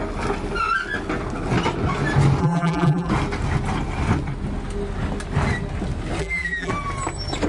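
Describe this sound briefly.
O&K wheeled hydraulic excavator working: its diesel engine running under load as the bucket digs into a pile of earth, with repeated clanks and scraping from the bucket and soil.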